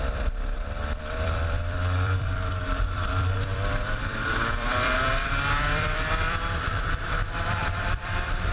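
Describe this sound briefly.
TKM two-stroke kart engine, heard from on board, revving hard as the kart drives a lap. Its pitch climbs steadily as the kart accelerates away and holds high along a straight.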